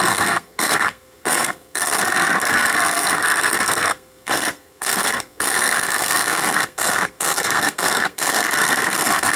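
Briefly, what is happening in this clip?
Wire-feed welder's arc crackling as bolts are welded to a steel plate.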